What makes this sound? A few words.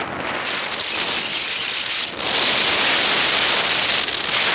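wind noise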